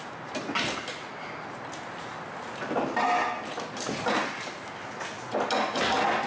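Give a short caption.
An engine being pulled free on an engine crane's chains: about five separate metal scrapes, creaks and clanks, some with a short squeal, plus brief high chain clinks, as the engine is worked loose from the engine bay.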